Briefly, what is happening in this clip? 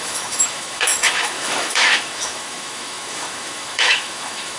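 A metal spoon clinking and scraping against a ceramic bowl of beaten raw egg.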